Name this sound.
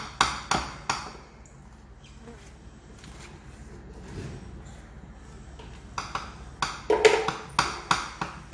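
spoon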